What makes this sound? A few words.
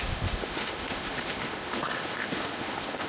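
footsteps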